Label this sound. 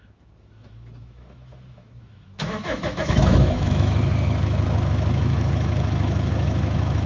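diesel engine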